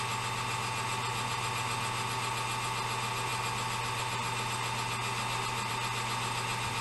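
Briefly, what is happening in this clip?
Metal lathe running steadily as a small brass part is turned down to a quarter inch.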